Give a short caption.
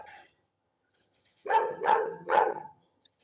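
Dogs barking in a shelter kennel, in quick runs of several loud barks separated by short pauses.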